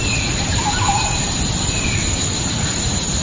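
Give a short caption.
Tropical rainforest ambience: a steady high-pitched drone of insects.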